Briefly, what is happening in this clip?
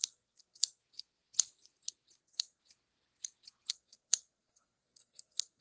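Scissors snipping over and over.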